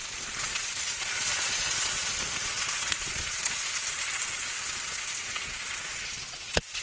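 Marinated chicken pieces sizzling in hot oil in a nonstick frying pan as metal tongs turn them, a steady hiss with one sharp click near the end.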